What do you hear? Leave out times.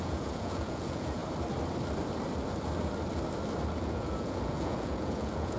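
Heavy rain hitting the car's roof and windscreen together with road and engine noise, heard from inside the cabin of a car driving through a supercell downpour. The noise is steady.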